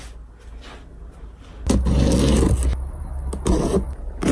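Cardboard shipping box being cut open along its taped seam: about two seconds in, one loud scraping stretch of about a second as the tape is slit, then a few short sharp scratches.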